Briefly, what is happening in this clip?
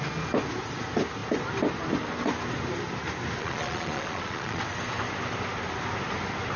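A steady low mechanical hum with two runs of short, sharp clacks.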